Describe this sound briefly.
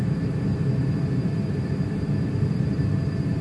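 Ambient drone re-composed from street field recordings.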